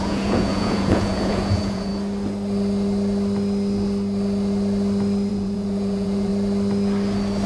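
Steady low electrical-type hum. A second, higher steady tone joins about two seconds in and stops just before the end, with a couple of faint soft knocks in the first second or so.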